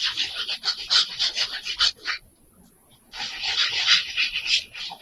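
Fine-tip plastic applicator bottle of Fabri-Tac glue scratching across a sheet of paper as glue is laid down: two spells of quick, faint scratchy strokes with a pause of about a second between them.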